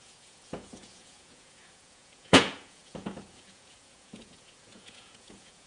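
Handling knocks as a blued steel jointer cutterhead is turned and wiped with a rag on a metal bench: a few light knocks and one sharp clack about two seconds in.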